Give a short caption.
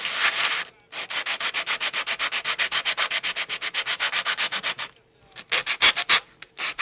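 Plastic model-kit wall section sanded on 220-grit sandpaper, rubbed back and forth in quick, loud strokes.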